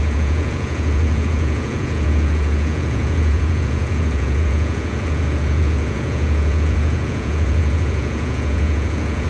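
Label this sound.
diesel train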